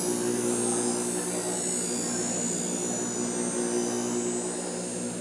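Bench grinder running with a steady motor hum while a machete blade is held against the spinning wheel, giving a continuous high grinding hiss as the edge is sharpened.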